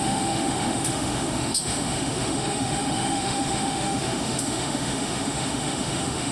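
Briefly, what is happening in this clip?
CC201 diesel-electric locomotive running at low power as it moves slowly along the track: a steady engine rumble with a steady whine above it, and a few short sharp clicks.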